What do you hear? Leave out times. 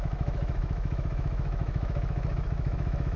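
KTM 390 Adventure's single-cylinder engine running at a steady, even level as the motorcycle is ridden.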